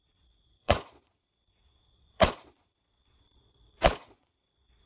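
Crickets chirping in a steady high trill, cut by a sharp hit about every one and a half seconds, the sound swelling up before each hit.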